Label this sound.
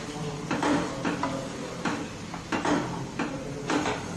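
spatula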